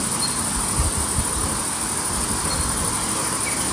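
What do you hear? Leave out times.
Crickets chirring in a steady, high-pitched trill.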